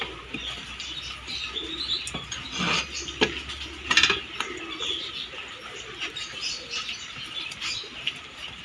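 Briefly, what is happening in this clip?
Cleaver scraping the scales off a whole barracuda on a wooden chopping block.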